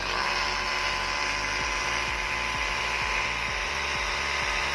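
Cordless hammer drill running loud and steady under load, boring a mounting hole into concrete overhead.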